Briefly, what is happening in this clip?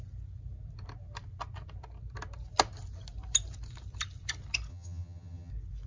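Scattered small clicks and taps of a pentalobe screwdriver working the screws out of a MacBook Air's aluminium bottom case and the tiny screws being set down.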